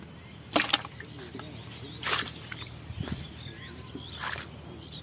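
Small birds chirping faintly, with a few short rustles and clicks from hands working a bamboo fishing rod and line among the pond plants. The loudest are two sharp clicks about a second in.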